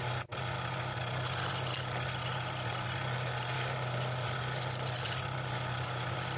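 Scroll saw running with a steady hum, its fine blade cutting along a pattern line in thin wood. The sound drops out for an instant about half a second in.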